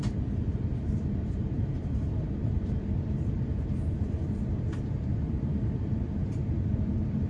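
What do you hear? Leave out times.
Cabin noise of an Airbus A350-1000 taxiing: a steady low rumble from its Rolls-Royce Trent XWB-97 engines at taxi thrust.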